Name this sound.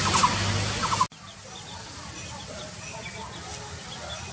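bird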